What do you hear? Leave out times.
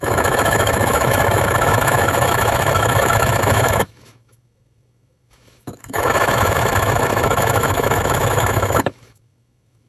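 Metal bottom sealing face of a faucet cartridge ground against a sharpening stone: a gritty scraping that comes in a short run.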